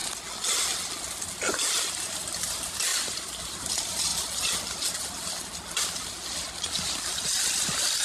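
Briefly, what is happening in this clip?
Dry brush, leaves and twigs rustling and snapping as a person pushes through and handles dense undergrowth, with a string of irregular sharp cracks over a steady hiss of leaves.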